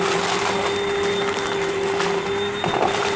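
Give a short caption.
Vacuum cleaner running with a steady motor whine, sucking up confetti and small debris from the carpet, which rattles and crackles through it in bursts.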